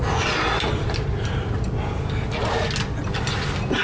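A caver climbing a rope on ascenders: a few sharp metal clicks and short scraping rustles of rope and gear as he moves up. The loudest click and scrape comes near the end.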